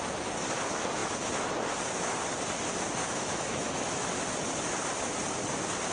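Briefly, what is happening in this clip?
Steady rushing of wind over the helmet camera's microphone, mixed with skis hissing over groomed snow during a downhill run.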